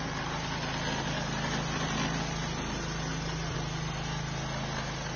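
Small engine of a homemade motorized hand cart running steadily.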